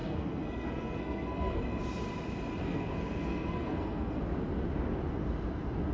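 New York City subway train running along the station platform: a steady rumble and rail noise, with a thin, steady high whine through the middle.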